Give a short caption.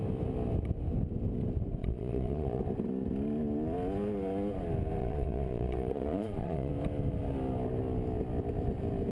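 Yamaha YZ250 two-stroke dirt bike engine under way, revving up and easing off again and again as the throttle opens and closes, heard from a helmet camera.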